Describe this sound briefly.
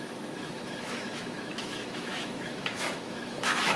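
Kittens playing: scattered light taps, clatters and rustles from paws on a round plastic cat toy and a fabric play tent.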